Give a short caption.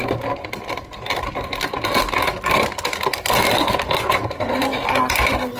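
Stiff clear plastic blister packaging crackling and clicking as it is handled, flexed and pulled apart, a dense run of irregular sharp clicks and crinkles.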